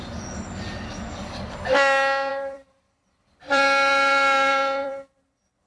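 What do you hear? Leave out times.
Diesel locomotive's air horn sounding four blasts, the last the longest: the warning signal for a road grade crossing.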